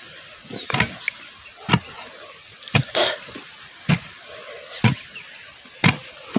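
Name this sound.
hoe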